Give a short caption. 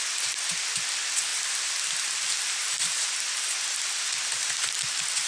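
Steady rain falling in woodland, a continuous hiss with many scattered sharp drip ticks on leaves and undergrowth.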